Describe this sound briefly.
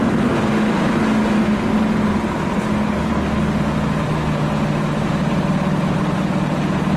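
2021 Seagrave Attacker HD fire engine's diesel running steadily as it pulls out.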